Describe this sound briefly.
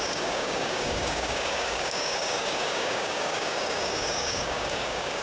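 Strong wind blowing steadily across the microphone.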